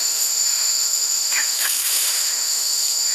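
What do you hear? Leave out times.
Insects chirring steadily in two high-pitched bands. Over them come scattered rustles and a few sharp knocks of palm leaves being handled and laid on a bamboo roof frame.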